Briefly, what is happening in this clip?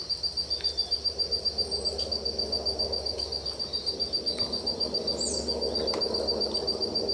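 Outdoor ambience: a steady, high insect trill with birds chirping, mostly repeated short downward-sliding calls and a couple of brief rapid trills.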